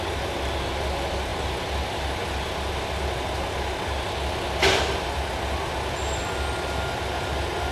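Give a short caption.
KiHa 40-series diesel railcar idling, its engine a steady low pulsing rumble.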